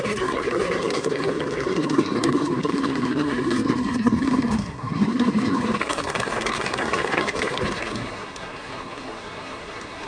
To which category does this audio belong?
Sound effects > Objects / House appliances